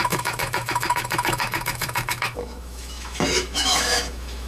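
Chef's knife rapidly mincing green onion on a wooden cutting board, a quick even run of chopping strokes that stops about two and a half seconds in. Then the blade scrapes briefly across the board, gathering the minced onion.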